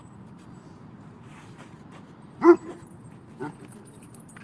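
A dog barks once, loud and short, about halfway through, then gives a softer bark about a second later.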